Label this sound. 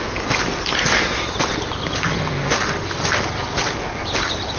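footsteps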